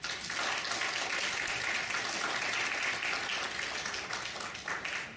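Audience applauding: a few separate claps, then full applause from about half a second in that dies away near the end.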